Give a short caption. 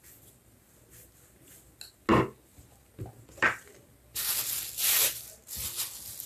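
Kitchen work with dough and a wooden rolling pin on a marble worktop: a few short knocks.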